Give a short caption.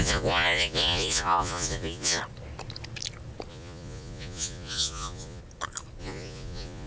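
Gummy candy being chewed close to an earphone microphone: wet mouth clicks and smacks come and go.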